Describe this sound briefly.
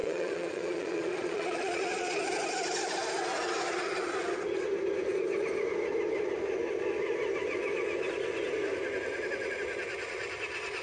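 Scale RC 4x4 trucks driving through a muddy puddle, their small electric motors and geared drivetrains whining steadily, with a few stretches of higher hiss.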